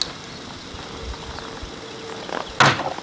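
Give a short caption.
A Kershaw Tension folding knife's blade slashing into a plastic two-liter bottle.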